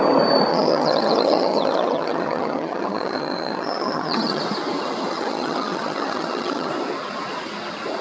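Turboprop engine of a Harbour Air DHC-3 Turbo Otter floatplane winding down at the dock, its rushing hum fading steadily. A few short, high chirps come in the first half.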